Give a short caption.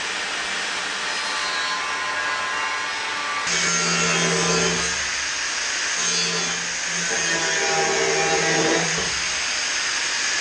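Angle grinder with a cutting disc sawing through a steel Z-profile to cut it to length, running continuously.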